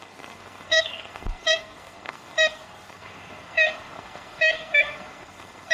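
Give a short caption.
Ivory-billed woodpecker calling.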